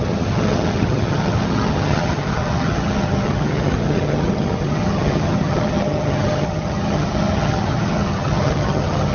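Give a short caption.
M151A2 military jeep's four-cylinder engine running steadily at cruising speed, heard from inside the open-topped jeep, with a noisy rush of wind and road noise over the engine drone.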